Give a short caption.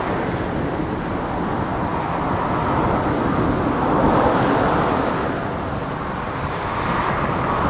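Ilyushin Il-76's four turbofan engines running loudly as the jet rolls out along the runway after landing.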